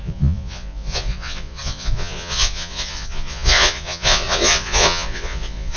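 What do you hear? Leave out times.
Foil wrapper of a 2014 Bowman Draft hobby pack of trading cards being torn open and crinkled by hand, with the quiet flick and slide of cards being handled.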